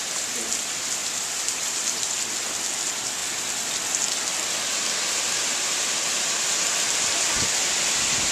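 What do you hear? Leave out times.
Steady hurricane rain falling on a lawn and a concrete path: a dense, even hiss with scattered ticks of drops.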